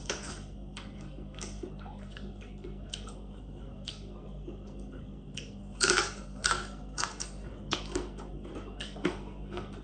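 Close-up eating sounds of a blue crab and long bean salad meal: a run of small crunches and clicks from biting and chewing, faint at first and louder from about five and a half seconds in.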